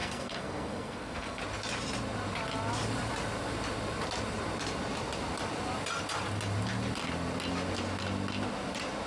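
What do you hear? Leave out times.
Metal ladles and spatulas clinking and scraping against shallow metal pans in quick, irregular clusters, over the steady rush of high gas burners.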